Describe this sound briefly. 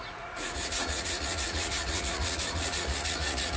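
Kurouchi gyuto blade being stroked back and forth on a wet 400-grit sharpening stone, a steady gritty scraping as the blade road is ground to remove the 200-grit scratches.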